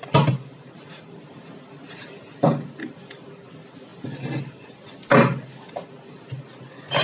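Plywood pieces handled and set down on a wooden workbench: three short wooden knocks, the loudest a little past halfway, with faint rubbing between them and near silence otherwise. A steady noise starts shortly before the end.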